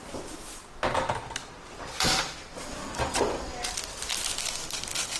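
Scattered handling clicks and knocks, with one sharp knock a little after two seconds in and a run of quick light clicks near the end.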